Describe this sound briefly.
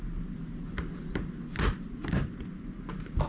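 Pen-style hobby knife cutting into a soft rubber eraser-carving block on a wooden table: faint scratchy cutting with scattered sharp clicks and taps.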